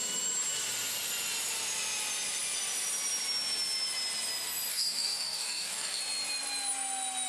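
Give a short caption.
AiResearch Garrett GTP70-9 turboshaft engine running with a loud, high turbine whine that wavers up and down in pitch.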